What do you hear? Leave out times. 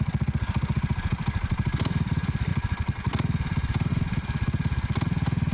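Tillotson 225 single-cylinder four-stroke engine, swapped into a street bike frame, running at idle with a steady, rapid put-put of firing strokes.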